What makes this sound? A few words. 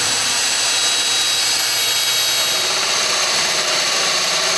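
core drill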